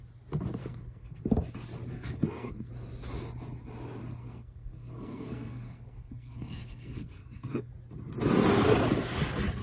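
Handling noise from a cardboard box being moved and turned over: scattered rubs, scrapes and light taps, with a longer, louder scraping rustle near the end.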